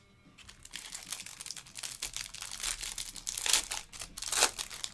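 Clear plastic card bag crinkling and rustling as cards are handled in it, with a short click at the start and the loudest rustles near the end.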